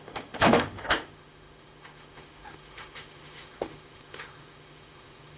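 Microwave oven's door-release button pressed with a click, then the latch lets go and the door swings open with a loud clatter about half a second in. A few faint ticks follow.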